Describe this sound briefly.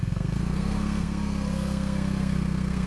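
Italika AT110 LT motorcycle's 110 cc single-cylinder engine, first idling with an even putter.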